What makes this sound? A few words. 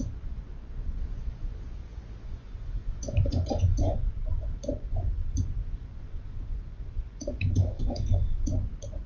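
computer mouse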